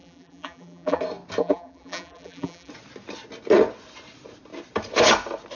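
Metal gear plate being fitted back into a streetlight luminaire's metal housing: a run of scrapes and knocks of metal on metal. The loudest knock comes about three and a half seconds in and another a little after five.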